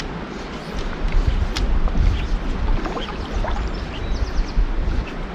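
Outdoor riverside ambience: scattered small bird chirps over a low rumble, with a quick run of chirps a little past the middle.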